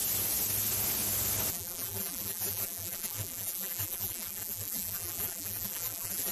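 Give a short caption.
Gravity-feed compressed-air spray gun hissing steadily as it sprays clear coat, over a steady low hum.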